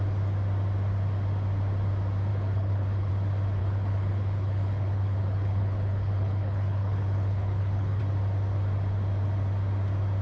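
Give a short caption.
ATR 72 turboprop heard from inside the cockpit in cruise: a steady, loud low drone from the propellers and engines under a constant rushing noise.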